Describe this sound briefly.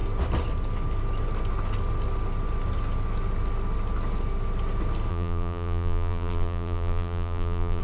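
Motor grader's diesel engine running steadily, with a steady whine over the drone, while the machine works.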